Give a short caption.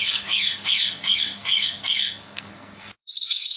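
Caged lovebirds chirping and squawking in rapid, overlapping high calls, with the flock sound changing abruptly several times.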